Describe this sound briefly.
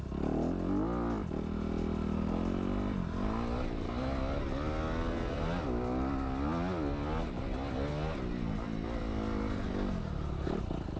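2019 Honda CRF250RX's single-cylinder four-stroke engine heard on board, revving up and dropping back over and over as the throttle is opened and shut through the track's sections.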